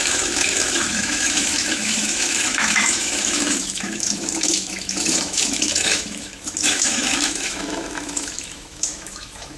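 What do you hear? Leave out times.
Tap water running into a stainless steel kitchen sink as hands are washed and rinsed under it, rinsing off a coffee-grounds scrub; the splashing rises and falls as the hands move.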